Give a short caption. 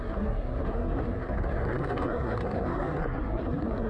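E-bike tyres rolling over loose gravel and dirt on a fast downhill freewheel, a steady rumble with wind rushing over the microphone.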